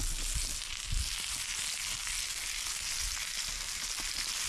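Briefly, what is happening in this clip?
Steak sizzling over a campfire.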